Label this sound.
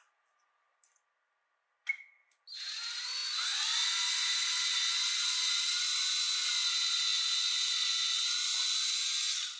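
power drill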